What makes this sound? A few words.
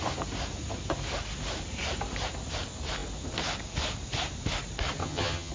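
glove rubbing carpet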